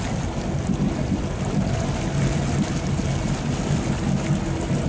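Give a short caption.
Motorboat engine running under way while towing a water skier, with water rushing past the hull and wind on the microphone.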